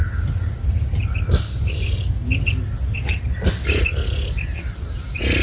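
Rustling of wheat stalks and netting in short swishes as people move through the netted crop, over a low wind rumble on the microphone, with a few faint, short high chirps in the middle.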